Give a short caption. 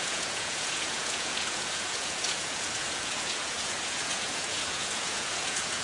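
Heavy rain pouring steadily onto the street and pavement, with sharp close drops spattering.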